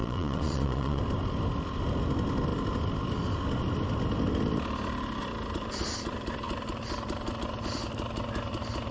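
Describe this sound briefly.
Dirt bike engine running steadily while riding.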